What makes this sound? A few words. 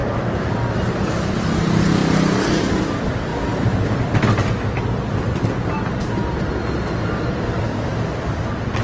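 traffic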